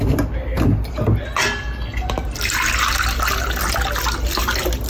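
Thinned, ground curry-leaf mixture poured from a steel vessel through a strainer into a hammered steel bowl, splashing steadily from about halfway through. A few light knocks and clinks of the metal vessels come before it.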